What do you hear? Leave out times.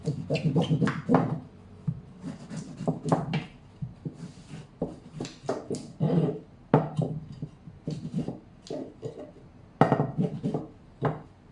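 Rolling pin working a portion of wholemeal bread dough flat on a silicone baking mat.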